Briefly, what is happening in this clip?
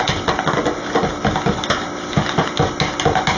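A small utensil stirring coloured cold process soap batter in a plastic measuring pitcher, rapid clicking and tapping against the pitcher's sides.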